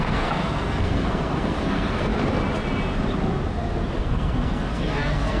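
City street ambience: passing traffic and wind rumbling on the microphone, with faint voices of passers-by.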